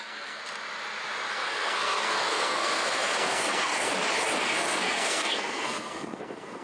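High-speed express passenger train passing at speed without stopping. A rushing sound builds for about three seconds to a loud peak, where a quick run of wheel clicks sounds, then dies away fast as the train clears.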